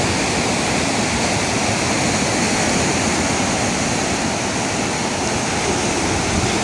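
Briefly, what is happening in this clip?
Ocean surf breaking and washing onto a cobble beach: a steady, full rush of water that swells gently in loudness now and then.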